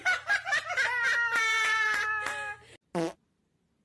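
A long, loud fart with a rapid flutter, squeaky and held at a steady pitch for over a second before it stops about three seconds in. A short second burst with a falling pitch follows right after it.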